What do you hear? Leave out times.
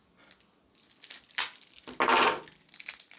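Plastic shrink wrap being torn and crinkled off a deck of game cards. It starts nearly quiet.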